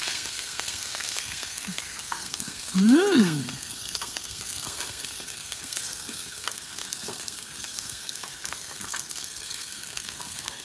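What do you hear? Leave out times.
Samgyeopsal pork belly frying with a steady sizzle.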